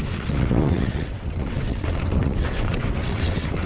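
Wind buffeting the camera microphone over the rolling rumble of knobby mountain-bike tyres on a dry dirt trail, with scattered short rattles and clicks from the bike on the descent.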